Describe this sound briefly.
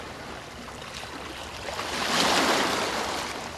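Sea waves washing in on a shore.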